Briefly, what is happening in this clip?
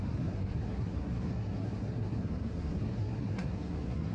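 Airbus A380 cabin noise during the descent to land: a steady low drone of the engines and the airflow past the fuselage, heard from inside at a window seat.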